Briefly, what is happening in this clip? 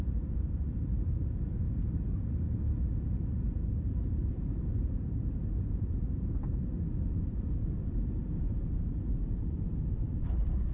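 Jet airliner cabin noise on landing: a steady engine and airflow rumble.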